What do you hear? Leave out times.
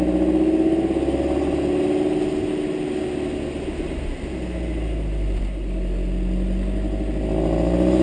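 Audi A4 B5 exhaust heard right at the tailpipe while the car is driven, a steady low drone whose pitch rises and falls several times with engine speed.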